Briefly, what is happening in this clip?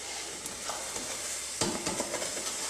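Künefe sizzling in a hot frying pan just after sugar syrup has been poured over it, with a metal spatula scraping and clicking against the pan as it cuts the künefe into pieces.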